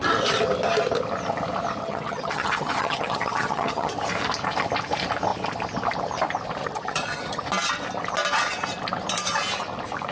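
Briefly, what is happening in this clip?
A metal ladle stirring and scraping around a metal wok of boiling curry, with the thick curry bubbling steadily and small clinks of metal on metal.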